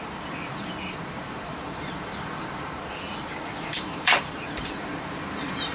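Two sharp clicks over a faint steady hiss, the second the louder, about four seconds in, followed by two small ticks: hard small objects knocking together as makeup tools are handled.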